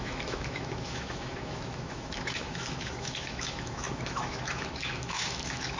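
Close-up eating sounds: quiet chewing of soft rice rolls, then clicks of a fork working in the plate. About five and a half seconds in, the loudest sound comes: a crisp bite into a piece of fried dough.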